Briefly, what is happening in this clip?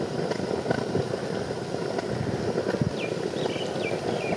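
Wind buffeting the microphone outdoors, with uneven low rumbles.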